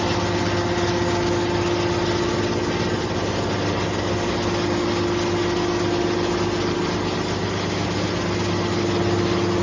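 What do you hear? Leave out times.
Hydraulic metal scrap baler's power unit (electric motor and hydraulic pump) running with a steady hum while the ejector ram pushes a compressed bale of metal shavings out.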